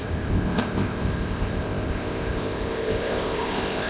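Steady shipboard machinery and ventilation noise: a low hum under a steady tone that grows a little louder over the last couple of seconds, with a light knock or two near the start.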